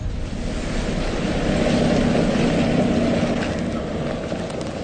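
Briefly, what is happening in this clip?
Low steady rumble of a car running, heard from inside the cabin.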